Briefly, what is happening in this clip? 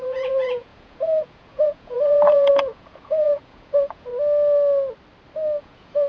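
Light clicks and rustling of handling among dry stalks.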